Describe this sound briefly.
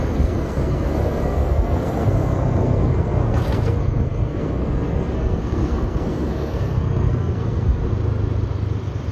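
Wind rushing over the microphone and a motorbike's engine and tyres while riding along at speed.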